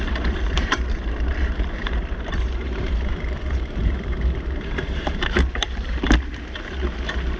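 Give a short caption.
Mountain bike rolling over a dirt trail: a steady rumble of tyres and wind buffeting on the microphone, broken by frequent sharp clicks and rattles from the bike jolting over bumps.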